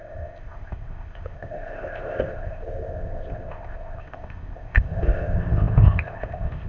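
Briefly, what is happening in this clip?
Muffled water sloshing and gurgling around a camera held underwater by a swimming spearfisher.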